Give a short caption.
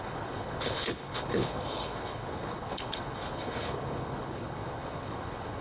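Chiappa Little Badger break-open .22 rifle being handled: a few sharp metallic clicks and clacks from its action and hammer.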